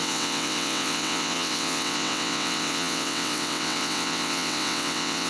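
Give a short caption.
Small gas engine of a Craftsman pressure washer running steadily, with the hiss of the high-pressure water jet spraying against a snowplow blade.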